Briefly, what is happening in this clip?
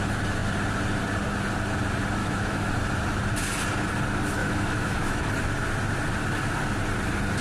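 Steady machinery hum and noise of a pumped-storage hydroelectric plant's underground halls, with a few steady low and mid tones.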